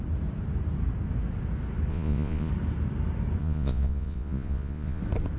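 Low, uneven rumble of wind buffeting the microphone, with a sharp click about four seconds in.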